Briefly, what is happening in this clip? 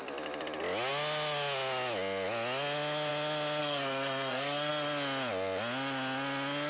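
Two-stroke gas chainsaw running hard while cutting through a log, its engine pitch sagging briefly again and again as the chain bites under load.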